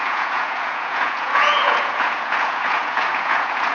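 An audience applauding steadily, with one voice calling out briefly over the clapping about one and a half seconds in.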